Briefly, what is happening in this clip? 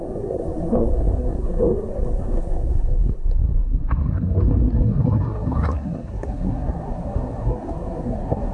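Creek water rushing over rocks and a small cascade, heard through a camera dipped in and out of the water. The sound is a dense, muffled rush most of the time.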